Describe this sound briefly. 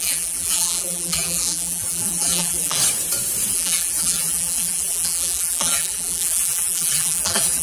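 Chopped vegetables sizzling in hot oil in a wok, a steady hiss.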